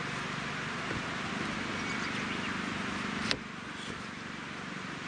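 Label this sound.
ambience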